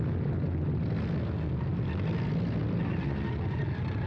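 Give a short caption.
Several demolition derby cars' four-cylinder engines running and revving together in a loud, continuous rumble.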